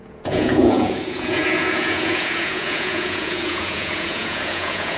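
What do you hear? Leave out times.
A vintage Standard Madera commercial toilet bowl flushing from its flush valve.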